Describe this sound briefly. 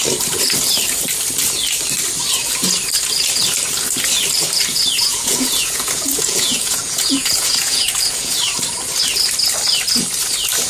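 A group of piglets eating dry meal from a concrete trough: continuous crunching, chomping and snuffling, with occasional soft grunts.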